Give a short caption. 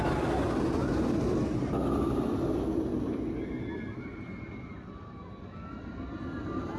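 Banshee, a Bolliger & Mabillard inverted roller coaster, with a train running along the steel track overhead.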